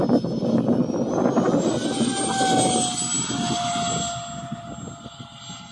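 Electric ducted fan of a large RC jet model (90 mm, 11-blade Vasafan on 12S) flying past: a rushing whine whose pitch drops slightly about two seconds in as it passes, then fades as it flies away.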